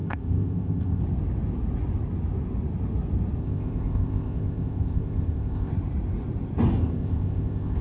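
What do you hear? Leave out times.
Empty open-top hopper cars of a freight train rolling past, a steady rumble of steel wheels on the rails.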